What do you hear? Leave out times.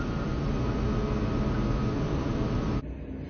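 Steady mechanical rumble and noise inside the operator's cab of a Panamax container crane.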